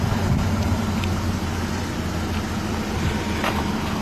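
A steady low hum from an idling car engine, with a faint knock about half a second in.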